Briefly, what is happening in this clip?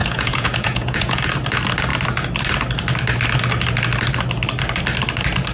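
Continuous two-handed typing on a custom tenkeyless mechanical keyboard: lubed SP-Star Meteor White switches on 65 g springs, in a POM plate with o-ring gasket mounting and Drop DCX keycaps. The keystrokes come in a dense run of clacks with a few brief pauses.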